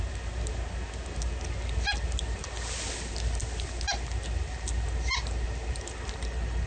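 A young white-faced capuchin monkey gives three short, high squeaks spaced a second or two apart, over a steady low rumble.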